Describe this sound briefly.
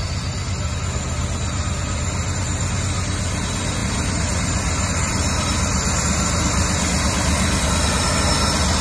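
CSX diesel-electric freight locomotives approaching on the line, their engines a low, steady rumble that grows gradually louder as the train nears.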